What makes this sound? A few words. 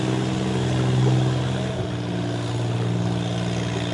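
boat engine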